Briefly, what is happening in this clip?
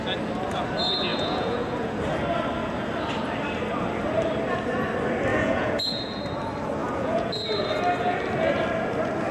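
Indistinct chatter and shouting of spectators and coaches around a wrestling mat in a gymnasium, at a steady level.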